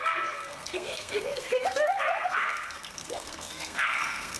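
Rain falling on a wet tiled terrace, with a run of short, rising high-pitched yelps about one and a half seconds in.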